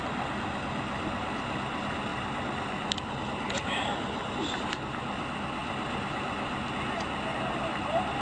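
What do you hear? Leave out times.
Fire truck engine running steadily, a continuous loud drone, with faint voices and a few short clicks over it.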